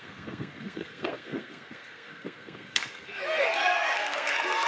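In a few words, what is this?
crowd voices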